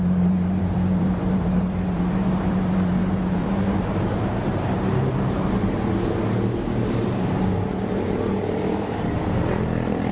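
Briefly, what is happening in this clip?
Mercedes-Benz G550's V8 engine running at low revs as the SUV crawls slowly up a steep ramp.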